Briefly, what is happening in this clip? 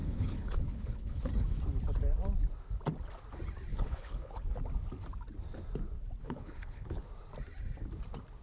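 Wind buffeting the microphone.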